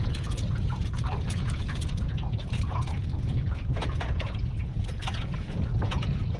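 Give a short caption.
Wind buffeting the microphone, with water splashing and scattered knocks and clatters as a flathead is netted and lifted into a small aluminium boat.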